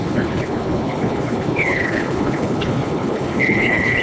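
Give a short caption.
Outdoor evening ambience: a steady high drone like insects, with a few short high whistled calls.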